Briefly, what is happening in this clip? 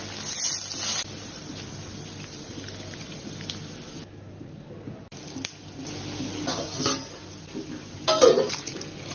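Kitchen cooking sounds in several short cuts: oil sizzling in a wok as sliced onions fry and a spoonful of paste is dropped into the hot oil, swelling into loud hissing bursts now and then, with splashing water and pots being handled.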